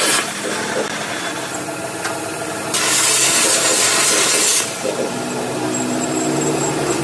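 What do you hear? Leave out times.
CNC cutting torch hissing as it cuts through metal sheet, coming in bursts.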